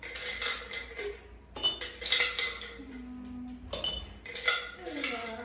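Ice cubes clinking and clattering as a metal spoon scoops them out of a glass jar and drops them into small glasses, in several separate rounds.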